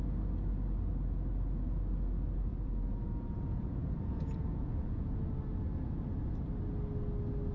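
Cabin noise of an Airbus A321 on final approach just above the runway: a steady rush of airflow and engine drone, with a faint engine tone drifting lower in the second half as the thrust comes back.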